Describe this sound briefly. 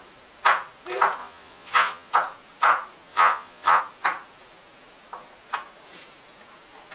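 Kitchen knife chopping green chillies on a wooden cutting board.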